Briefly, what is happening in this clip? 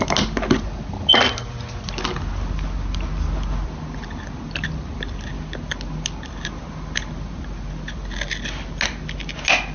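Small plastic clicks and scrapes of an acrylic nail powder jar being unscrewed and handled.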